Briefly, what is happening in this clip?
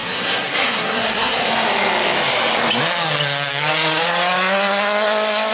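World Rally Car's turbocharged 1.6-litre four-cylinder engine at high revs as the car approaches.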